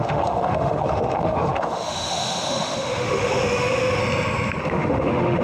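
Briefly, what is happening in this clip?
Underwater sound of a scuba diver's regulator breathing and exhaust bubbles, swelling and fading in breath-long cycles, with scattered sharp clicks.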